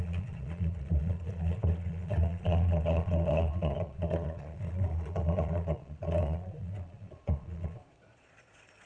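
Egg beater beating pancake batter: a steady rumbling, rattling whirr with scattered knocks that stops about seven and a half seconds in.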